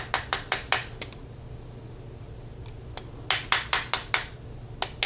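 Plastic screwdriver handle tapping quickly on the aluminium-alloy frame of a Smith & Wesson 642 revolver, to jar its side plate loose: sharp clicking knocks about six a second, in runs broken by a pause of about two seconds near the middle and a shorter one near the end.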